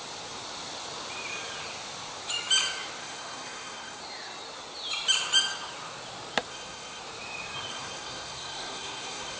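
Black woodpeckers calling: two short bursts of pitched calls, about two and a half and five seconds in. A single sharp click follows about a second later.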